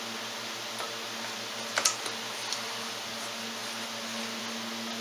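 A few light metallic clicks as a wheel hub with its brake disc is handled and slid onto the axle splines, the sharpest about two seconds in, over a steady hum.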